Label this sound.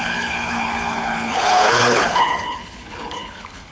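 RC boat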